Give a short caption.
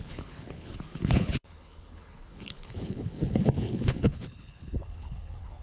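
Snowboard sliding and scraping over snow, with wind rumbling on a moving action camera's microphone.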